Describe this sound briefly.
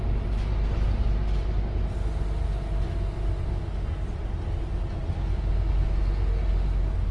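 Interior sound of a Scania Omnicity CN230UB bus under way: its five-cylinder diesel engine and driveline drone low and steady. Tones above the drone shift in pitch as the bus speeds up and slows in traffic.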